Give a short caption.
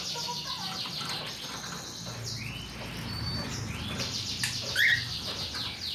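Caged cockatiels chirping and chattering almost without a break.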